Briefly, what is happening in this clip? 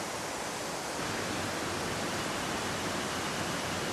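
Steady outdoor rushing noise with no animal calls.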